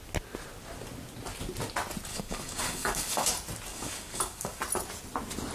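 A Doberman moving about and mouthing her rope toy: scattered soft taps, rustles and clicks, the loudest about three and a half seconds in.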